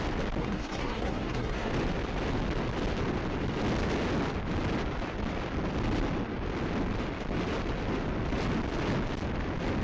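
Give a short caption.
Loud, steady wind buffeting the microphone of a 360-degree camera on a moving car, with the car's running noise underneath.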